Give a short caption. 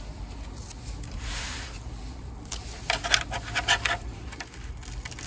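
Hands handling wiring, connectors and the plastic shell of a Pride Go Go Elite mobility scooter's battery box.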